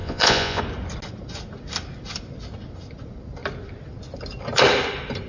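Steel steering sector gear and its mounting bolt being handled and fitted against the lawn tractor's frame: light metal clicks and rubbing, with a sharp knock about half a second in and a louder one near the end.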